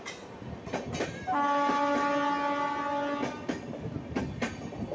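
Indian Railways passenger coaches rolling past close by, the wheels clicking over the rail joints in a clickety-clack rhythm. About one and a half seconds in, a train horn sounds one steady blast of about two seconds.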